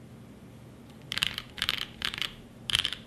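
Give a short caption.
Mechanical keyboard typing on a Mode 80 with lubed Holy Boba tactile switches, 72 g springs, an FR4 plate and GMK Rudy keycaps.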